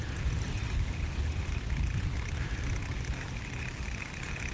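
Low, uneven wind rumble on the microphone, with a faint steady high-pitched drone coming in about one and a half seconds in.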